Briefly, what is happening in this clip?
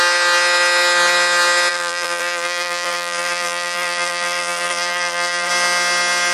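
Handheld plunge router running at a constant speed, a steady whine with the hiss of the bit cutting along the wooden edge of the table top.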